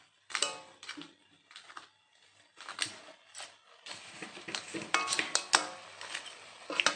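Spatula scraping and knocking against a wok while stirring whole crabs in their shells, in irregular strokes with brief metallic rings.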